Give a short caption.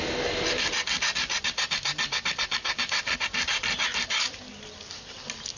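Abrasive paper rubbed back and forth along the edge of a thin metal spoon-lure blank, in quick, even strokes, in two spells with a pause between.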